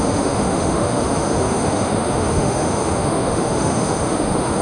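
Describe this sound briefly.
Insects chirping in summer fields and paddies.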